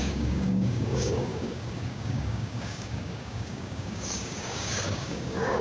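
Soft rustling of bedding and handling noise from a phone microphone as it is moved over a bed, with a low rumble underneath. Several brief rustles come through, one near the end.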